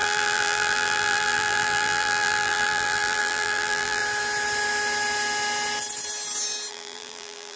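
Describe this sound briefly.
CNC router spindle spinning a 5/8-inch two-flute carbide bit at around 21,000 RPM, flattening a maple tree cookie: a steady high whine over the noise of the cut.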